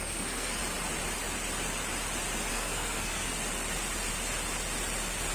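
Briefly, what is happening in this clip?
Compressed-air paint-spraying equipment running: an Airman portable air compressor driving a pneumatic paint pump. It makes a steady, loud hiss that does not let up.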